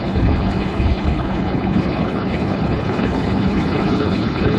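Four-wheel-drive SUV's engine running steadily at low revs as the vehicle crawls slowly along a muddy dirt track.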